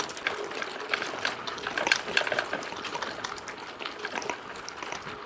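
Mountain bike tyres rolling over a rough dirt forest track, with a steady crunching noise and many irregular small crackles and rattles.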